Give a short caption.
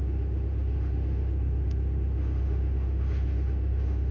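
A steady low mechanical hum runs unchanged throughout, with a few faint clicks scattered through it.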